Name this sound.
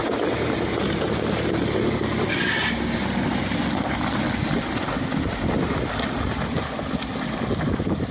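van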